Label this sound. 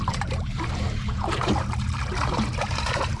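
water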